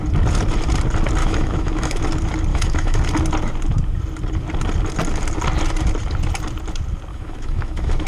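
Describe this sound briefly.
Mountain bike rolling fast down a dirt and rock trail: tyre noise over the ground and a steady rattle of the bike, under heavy wind rumble on the camera microphone.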